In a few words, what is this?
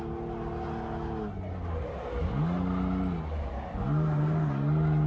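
car engine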